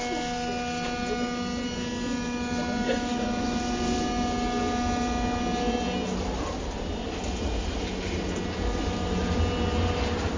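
Hiroshima Electric Railway 800 series tram running, its armature-chopper control giving a steady whine of several fixed tones. The whine fades about six and a half seconds in, and a low running rumble grows louder.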